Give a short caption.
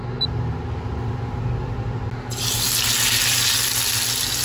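Cooking at an induction cooktop. A few short high beeps from the cooktop's touch controls.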